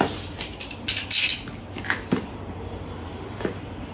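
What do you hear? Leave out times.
A cardboard phone box and its packaging being handled and opened: scattered rustles and a few sharp clicks and taps over a low steady hum.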